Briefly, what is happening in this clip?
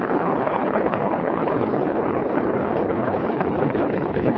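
Enduro motorcycle engine running steadily on a dirt trail, heard through a helmet-mounted action camera and largely buried under constant wind rush on the microphone.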